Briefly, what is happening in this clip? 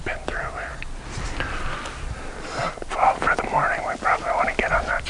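Hushed, whispered conversation between a few people, with scattered small clicks.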